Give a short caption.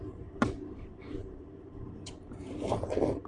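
People eating juicy watermelon flesh fast: wet biting, sucking and squelching.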